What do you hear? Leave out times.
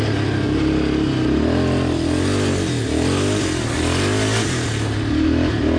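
Yamaha Warrior ATV's single-cylinder four-stroke engine running under way, revving up and down repeatedly, its pitch stepping up and falling back as the throttle is worked and gears change.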